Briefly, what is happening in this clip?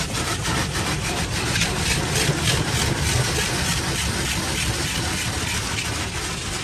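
Futura Revolution touchless car wash's high-pressure rinse: the rapidly oscillating sprayers sweep water jets back and forth across the car, a steady rush of spray made of many quick strokes with a low rumble beneath, heard from inside the cabin.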